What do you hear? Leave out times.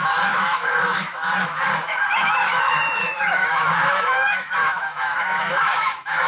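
A flock of white domestic geese honking, many calls overlapping in a continuous chorus.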